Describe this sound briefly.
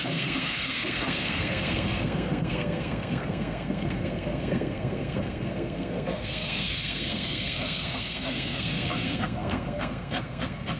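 Small steam tank locomotive moving off slowly, hissing loudly with steam venting from its open cylinder drain cocks.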